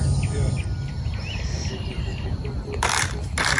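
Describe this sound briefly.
Electric motor and propeller of a radio-controlled sport plane whining steadily, stepping up slightly in pitch.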